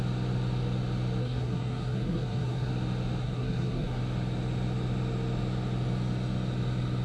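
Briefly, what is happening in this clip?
Light aircraft's engine and propeller droning steadily in cruise flight.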